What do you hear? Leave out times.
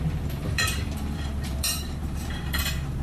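Metal spoons and forks clinking and scraping against dinner plates as two people eat.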